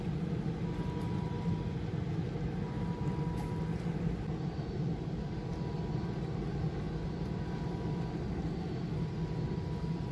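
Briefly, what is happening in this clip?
Steady low mechanical rumble.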